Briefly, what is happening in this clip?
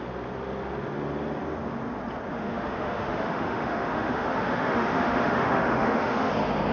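A vehicle passing by.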